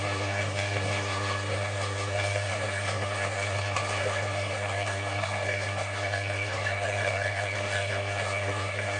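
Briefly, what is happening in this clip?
Electric roller garden shredders, a Bosch AXT 2300 and an Atika LH 2500, running with a steady motor hum while thuja hedge cuttings are fed in and crushed. There are a couple of brief sharp cracks as twigs break.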